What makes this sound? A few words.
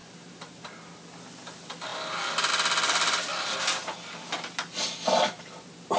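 floppy disk drive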